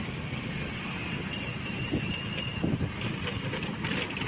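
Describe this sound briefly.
Motorcycle riding along a street, heard from the rider's seat: steady engine and road noise.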